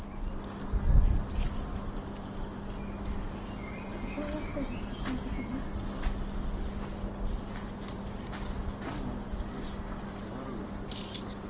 Peacock in Vojanovy sady
Sound of the peacock wings, scratching the ground at upper terrace of Vojanovy sady. In the back of the garden there is a fountain, desolated stage and a few peacocks nesting in the vines.
Prague, Czech Republic, 1 April